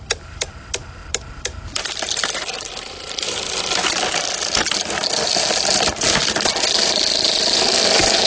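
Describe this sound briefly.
Irregular sharp knocks and cracks of a plastic SMC table fan and its wire grille being struck with a metal club and handled, with long stretches of rapid clatter.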